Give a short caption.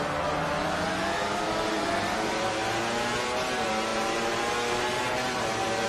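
MotoGP racing motorcycle engine at high revs, its pitch repeatedly climbing and dropping as the bike accelerates and slows.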